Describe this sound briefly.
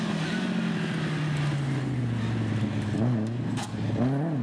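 Lada VFTS rally car's four-cylinder engine revving hard, its pitch climbing and dropping with each gear change and lift as the car slides past. There are two sudden cuts to a new pass.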